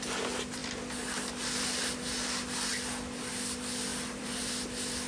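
Repeated rubbing strokes of satin gloves over nylon stockings, about two a second, over a steady low hum.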